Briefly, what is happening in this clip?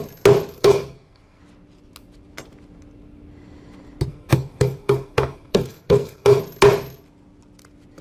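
Claw hammer driving single steel rivets of Flexco SR rivet hinged fasteners through a conveyor belt into the MSRT applicator tool, for the rivets' initial set.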